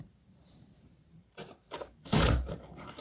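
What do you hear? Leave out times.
Light plastic rustling and small clicks as a trading card is handled and slid into a clear plastic holder.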